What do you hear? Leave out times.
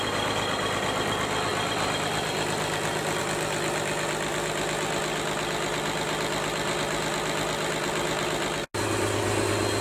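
Freshly rebuilt Mercedes-Benz OM366 inline-six diesel engine idling steadily.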